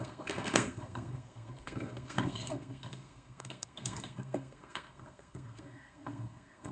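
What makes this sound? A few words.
plastic building toy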